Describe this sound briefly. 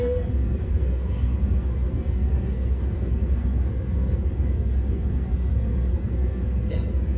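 Steady low rumble inside a car's cabin, even in level throughout, with short snatches of faint speech now and then.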